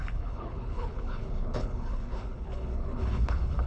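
Wind rumbling on the microphone and faint voices, with one sharp, briefly ringing smack about three and a half seconds in as the pitched baseball arrives at home plate.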